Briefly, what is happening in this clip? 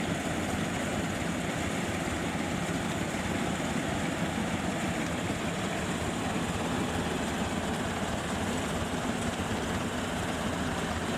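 Yanmar YH85 rice combine harvester running steadily under load as it cuts lodged rice in a waterlogged paddy, its diesel engine and cutting and threshing machinery making one continuous din.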